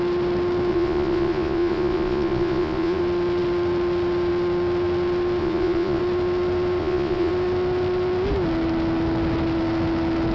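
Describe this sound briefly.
MV Agusta motorcycle engine holding steady high revs at highway speed, mixed with heavy wind rush.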